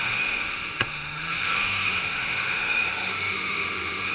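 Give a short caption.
Snowmobile engine running under load in deep powder, its pitch rising and falling as the throttle is worked.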